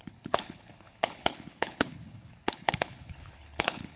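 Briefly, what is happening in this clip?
Fireworks display: aerial shells launching and bursting in a rapid, irregular string of sharp bangs.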